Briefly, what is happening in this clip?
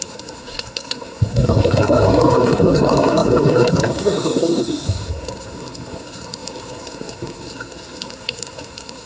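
Scuba diver breathing through a regulator.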